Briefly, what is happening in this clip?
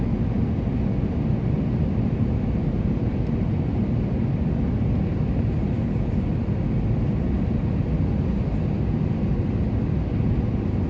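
Airbus A320-200 taxiing, heard from inside the cabin: a steady low rumble of the engines at low thrust and the wheels rolling on the taxiway.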